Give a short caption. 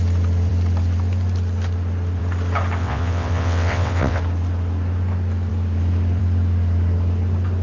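Caterpillar 320CL excavator's 3306 diesel engine running with a steady low drone while it loads rock into a truck.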